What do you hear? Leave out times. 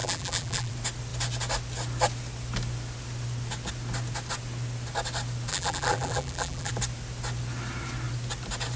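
Coloured pencil scratching on card in bursts of quick, short strokes, faint, over a steady low hum.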